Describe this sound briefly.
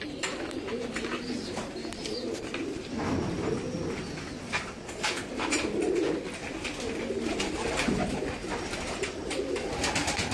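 Pigeons cooing over and over in low, rounded calls, with many short clicks and rustles close by.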